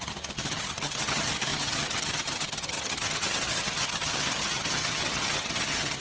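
Ground firework in the street crackling loudly as it sprays sparks: a dense, rapid run of sharp pops and crackles that starts abruptly and keeps going.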